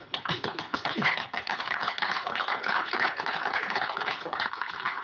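Audience applauding: many hands clapping, beginning with a few scattered claps shortly after the start and thickening into full, steady applause within about a second.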